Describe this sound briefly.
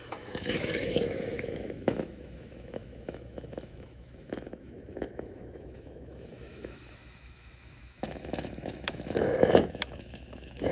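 Cotton quilt patchwork being smoothed by hand and pressed with a steam iron on a wool pressing mat to set a seam open: soft rustling and scraping with a few light knocks as the iron is set down and slid over the fabric.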